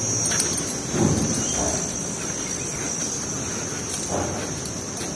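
A few soft footsteps on concrete, spaced irregularly, over a faint steady high-pitched whine.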